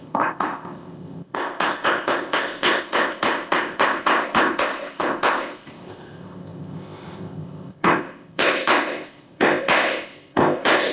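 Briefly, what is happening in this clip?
Hammer blows on timber rafters.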